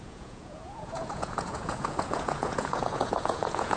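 A group of young swans taking off from the water: wingbeats and feet slapping the surface in a rapid rhythm that starts about a second in and grows louder.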